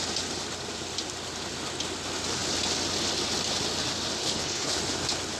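Water gushing steadily from a tubewell pump's outlet pipe and splashing into a concrete tank. Under it is a steady low hum from the Massey Ferguson 260 tractor engine driving the pump, and a few sharp ticks come at irregular moments.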